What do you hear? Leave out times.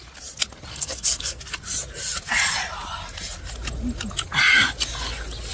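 Cooked crabs being broken open by hand and eaten.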